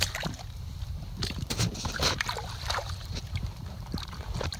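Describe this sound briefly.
Footsteps in rubber boots splashing and squelching through a shallow forest stream and wet leaf litter, with twigs and dry stems brushing and cracking underfoot in irregular clicks.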